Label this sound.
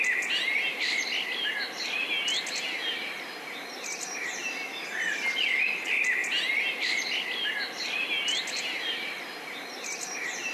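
birds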